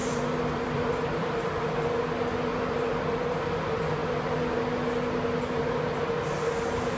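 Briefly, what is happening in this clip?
Class 91 electric locomotive standing at the platform, humming steadily with several held tones.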